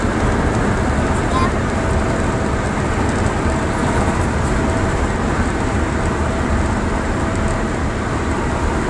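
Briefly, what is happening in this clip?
Steady road and engine noise of a car cruising along a highway, heard from inside the cabin.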